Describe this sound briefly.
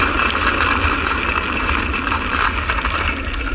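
Drift trike's wheels rolling and sliding on asphalt.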